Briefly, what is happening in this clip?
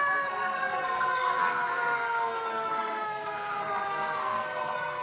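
Several fire truck sirens wailing at once, overlapping.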